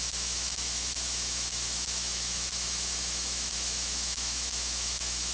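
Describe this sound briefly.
Recording noise with no game sound: a steady low electrical hum under a constant high hiss.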